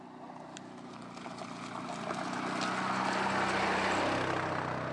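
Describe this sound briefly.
A small four-wheeled utility vehicle with a cab drives past on a gravel track, its engine running and tyres crunching over the stones.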